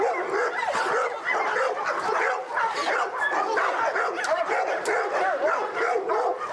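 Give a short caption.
Presa Canario barking rapidly and without pause at a decoy in a protection test.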